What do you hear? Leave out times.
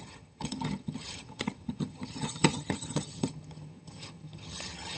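Plastic handling sounds from a protein powder tub, its plastic scoop and screw lid.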